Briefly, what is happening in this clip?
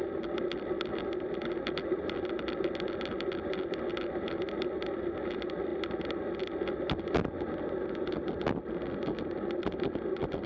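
Steady riding noise of a road bicycle on the move: a constant hum of tyres and wind, dotted with frequent small clicks and knocks.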